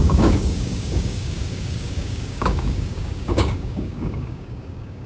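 A handful of short knocks and thumps at uneven intervals, the loudest near the start, over a faint steady background.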